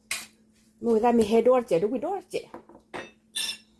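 Metal spoon clinking and scraping against a stainless steel mixing bowl while tossing a salad: a handful of separate clinks, the last one ringing briefly.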